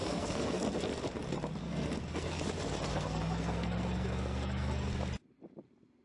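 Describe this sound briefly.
2019 Mercedes-Benz G-Class engine running under load off-road, with a loud rushing noise over it.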